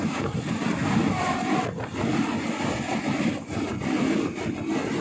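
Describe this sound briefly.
Train No. 257 running along the track: a steady, continuous rumble and rattle of the train in motion.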